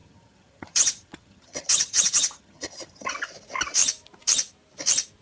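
Kittens' paws tapping and scratching at a tablet's glass screen: a quick string of short, sharp, high scratchy bursts, beginning about half a second in and coming several times a second.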